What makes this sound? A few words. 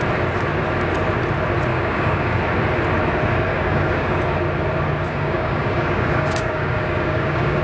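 diesel locomotive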